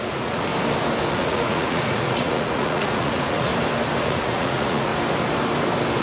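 Steady rushing background noise of equipment-room machinery and ventilation, with a couple of faint ticks a little over two and three seconds in from handling a small plastic reagent bottle.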